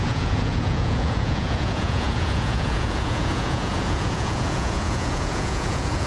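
Waterfall and river rushing, a loud, steady noise with a deep rumble underneath.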